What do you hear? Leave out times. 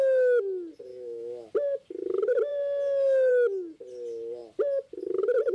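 Caged ringneck dove (puter), a pelung-style singer, cooing over and over.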